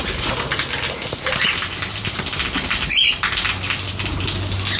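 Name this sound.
cockatiel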